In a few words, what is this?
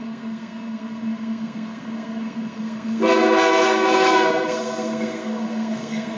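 freight train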